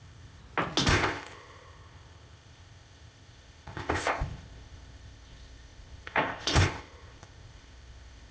Sound effects > Objects / House appliances
Trash Can Open & Close
Tall round metal kitchen trashcan being open with the foot pedal, then closed.